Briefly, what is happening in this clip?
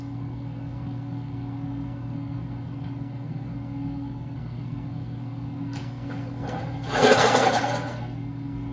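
Steady machine hum.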